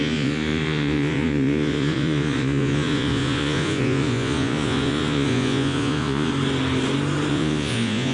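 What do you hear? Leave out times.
Super Stock pulling tractor's turbocharged diesel engine running flat out under load, with a steady high turbo whistle over the engine note.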